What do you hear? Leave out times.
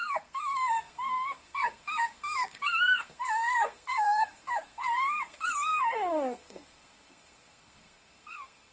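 A 24-day-old Shiba Inu puppy squealing and whimpering in panic at being pinned under its littermates.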